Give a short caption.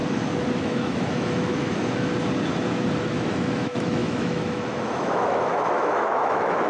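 TGV high-speed train running at over 570 km/h: first a steady rushing noise with a faint steady hum.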